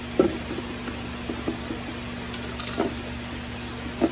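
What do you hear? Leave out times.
Scattered light clicks and knocks of small parts being handled, five or six in all, over a steady low hum.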